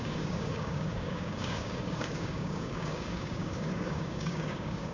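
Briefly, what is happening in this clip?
Wind on the microphone and water lapping, with gusts coming and going.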